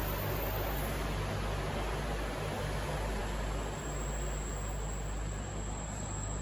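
V/Line VLocity diesel multiple unit passing close by as it departs, its diesel engines giving a steady low drone under the rumble of wheels on rail.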